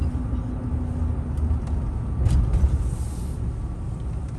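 Road and engine noise inside a moving car's cabin: a steady low rumble, with a single light click a little past halfway.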